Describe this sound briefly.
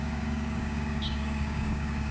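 Diesel engine of a JCB JS205 tracked excavator running at a steady pitch as the machine crawls and slews on the back of a flatbed truck.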